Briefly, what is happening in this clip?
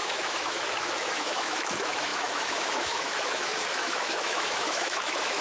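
Stream water running and trickling steadily.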